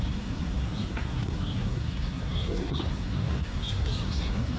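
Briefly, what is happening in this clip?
Small birds chirping.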